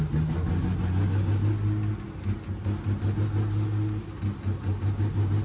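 Straight-piped Cummins ISX diesel engine of a heavy truck, heard from inside the cab while driving. Its low, loud note drops in pitch about a second in, and in the second half the loudness rises and falls unevenly.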